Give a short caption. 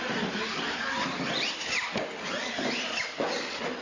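Brushless electric motors of Losi LMT radio-control monster trucks whining, rising and falling in pitch as they speed up and slow down.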